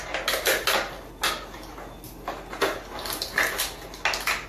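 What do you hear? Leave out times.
Clear plastic blister tray and cardboard packaging being handled and pulled apart: an irregular run of sharp plastic clicks, crinkles and rustles.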